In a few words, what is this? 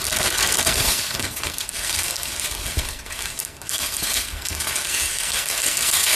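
plastic bag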